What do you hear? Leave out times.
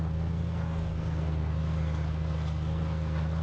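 Jeep Grand Cherokee WJ engine working under load at low, steady revs on a slow off-road climb.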